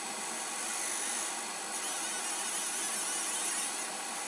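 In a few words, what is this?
laser engraver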